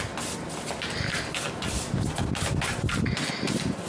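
A deck of oracle cards being shuffled by hand: a run of light, irregular card flicks and taps with soft thumps.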